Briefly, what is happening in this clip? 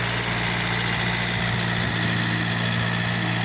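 Yanmar (Agritech 1155) compact tractor's diesel engine running steadily under load as it pulls a trenching implement through stony soil.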